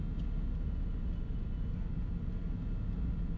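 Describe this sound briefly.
Steady low road rumble of a moving vehicle, heard from on board as it drives along a city road.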